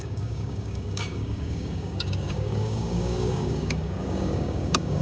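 Steady low hum of an engine running, with a few short sharp metallic clicks from small engine parts being handled and fitted into an aluminium crankcase.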